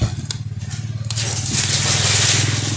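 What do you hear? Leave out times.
Electric vehicle drive motor running on a test bench with a steady low hum.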